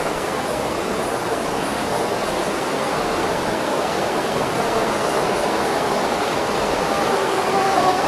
Lithuania, Stabulankiai, at Stabulankiai holystone
Some kind of very hidden holy stone in geological reservation/ swamp